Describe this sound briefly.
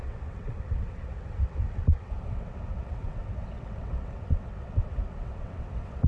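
Gusty thunderstorm outflow wind buffeting the microphone: irregular low thumps and rumbles over a steady low rush.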